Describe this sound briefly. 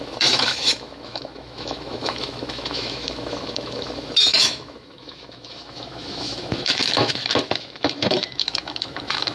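Water boiling in a metal cooking pot, with metal utensils clinking against the pot several times.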